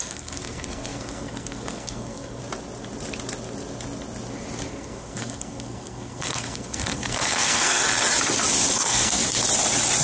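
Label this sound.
packing peanuts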